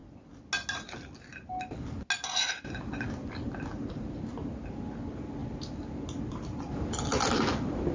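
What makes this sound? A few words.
chewing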